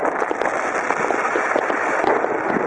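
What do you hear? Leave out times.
New Year's Eve fireworks and firecrackers going off all over, a dense continuous crackle of many overlapping bangs and pops with no let-up.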